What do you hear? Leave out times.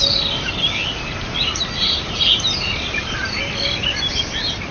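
A dense chorus of many small birds chirping at once.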